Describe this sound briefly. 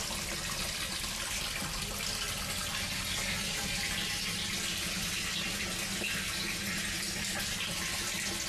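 Water rushing and splashing steadily into a fish-hatchery tank, with a low steady hum underneath.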